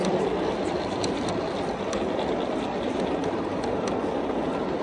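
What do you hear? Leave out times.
G scale model freight train rolling past on garden-railway track: a steady rumble of wheels, with many small irregular clicks as the wheels cross the rail joints.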